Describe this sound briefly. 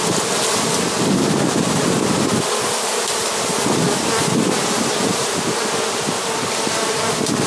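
Honeybees buzzing around an opened hive, the buzz swelling and fading as individual bees fly close past.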